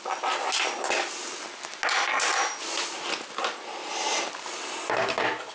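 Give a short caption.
Hands taking an antenna amplifier unit and its connectors off a drone remote controller on a wooden desk: an irregular run of sharp plastic and metal clicks, knocks and clatter, with handling rustle between.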